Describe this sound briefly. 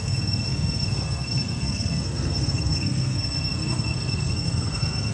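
Steady, high-pitched insect whine over a constant low rumble.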